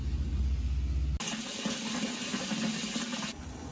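A low rumble, then from about a second and a half in a steady rushing hiss of a large pot of water at a rolling boil on a stove, easing slightly near the end.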